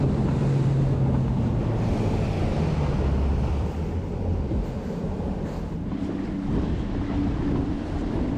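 Bass boat's outboard motor running as the boat moves over choppy water, with wind buffeting the microphone and water washing against the hull. The motor's steady low tone changes about halfway through.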